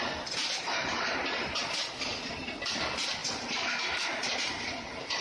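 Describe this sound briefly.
Skew rolling mill steel ball production line running: a steady machinery din with frequent, irregular metallic clanks and clatter.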